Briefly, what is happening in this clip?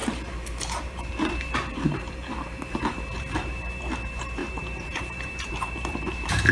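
A person chewing a crispy breaded, fried calamari ring: soft, irregular crunches and mouth clicks.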